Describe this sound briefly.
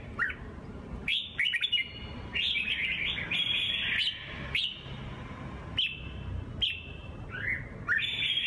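Red-whiskered bulbul singing.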